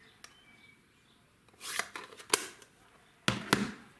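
Paper and craft supplies being handled on a work mat: short rustles of paper and a few light taps and clicks as things are picked up and set down, mostly in the second half.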